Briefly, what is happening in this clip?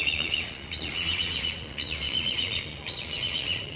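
Bird calling.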